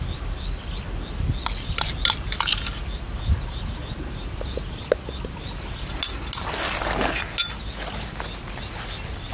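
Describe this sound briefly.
Scattered light clinks and taps of a small ceramic bowl as sauce and chopped herbs are added to a chicken wrapped in lotus leaves.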